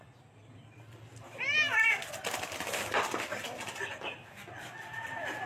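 Domestic cat meowing once, about a second in, followed by scuffling and sharp knocks as it scrambles across a hard floor.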